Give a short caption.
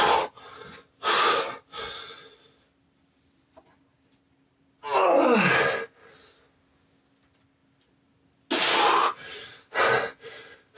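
A man's straining groans and hard exhalations while doing heavy barbell back squats.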